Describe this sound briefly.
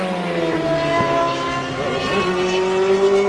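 Formula 1 race car engine running at high revs, climbing in pitch through several quick upshifts.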